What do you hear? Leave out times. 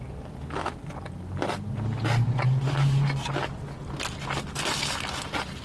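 Close-miked chewing and crunching of a sushi burrito (seaweed wrap, rice and crunchy vegetables) in a series of sharp crunches and wet chews.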